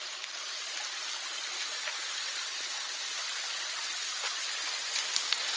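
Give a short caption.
Water running steadily in a small stream channel with a constant rushing sound.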